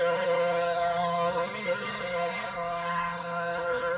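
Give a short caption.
Tornado warning siren sounding a steady tone, several pitches held together as one chord, swelling gently in loudness.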